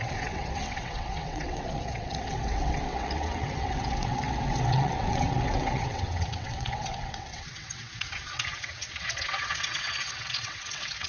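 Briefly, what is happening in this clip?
Masala-coated fish pieces shallow-frying in oil on a flat iron tawa: a soft crackling sizzle, with a few sharp clicks of tongs and spatula against the iron.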